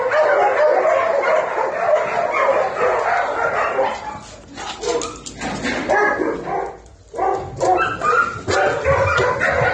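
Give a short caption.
Many kennelled dogs barking and yapping at once, a dense continuous chorus of overlapping barks.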